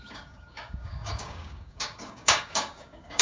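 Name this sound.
horse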